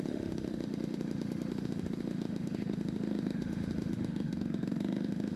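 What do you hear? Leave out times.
Engine of a quarter-scale P-51 Mustang model airplane running steadily at low throttle.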